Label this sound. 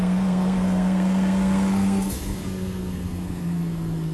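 car engine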